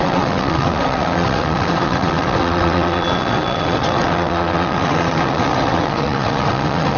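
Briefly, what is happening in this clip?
Heavy diesel engine running steadily: the power pack of a self-propelled modular transporter moving a bridge span, a constant engine drone.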